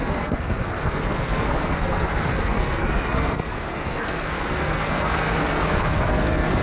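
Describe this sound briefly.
On-board sound of a Spec Racer Ford Gen3's four-cylinder engine under hard acceleration. Its revs climb in long pulls, broken by gear changes, over a steady rush of wind noise.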